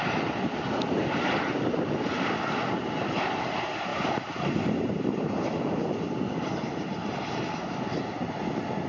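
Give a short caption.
Boeing P-8A Poseidon's twin CFM56-7B turbofan engines running on a low landing approach.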